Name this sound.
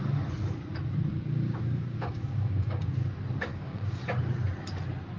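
metal parts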